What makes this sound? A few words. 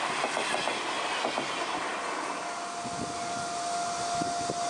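passenger train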